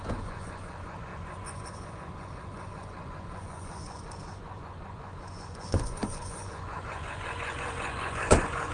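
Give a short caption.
1996 Ford F-250's 7.3 L Powerstroke turbo-diesel V8 running steadily at idle.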